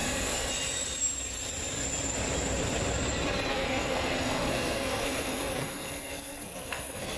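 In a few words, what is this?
freight train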